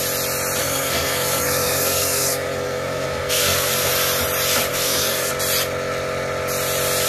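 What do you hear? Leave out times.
Compressed-air spray gun spraying PU polish.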